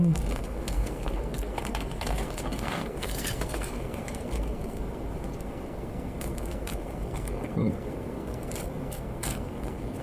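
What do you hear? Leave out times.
Foil-laminate MRE ration pouch crinkling and tearing as it is opened by hand and crackers are slid out, in scattered clusters of rustles and clicks.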